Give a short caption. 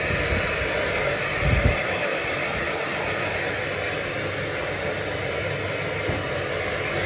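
Handheld hair dryer blowing steadily.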